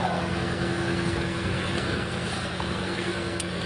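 Subaru Legacy's twin-turbo flat-four engine idling steadily, heard from inside the cabin, with an even low pulsing and a faint steady hum.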